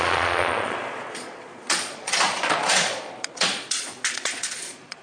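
Report of a Remington 700 bolt-action rifle in .308 Winchester dying away in a long echo off the walls of an indoor range. About two seconds in comes a string of metallic clicks and clinks: the bolt being worked and the spent brass case landing and ringing on the hard floor.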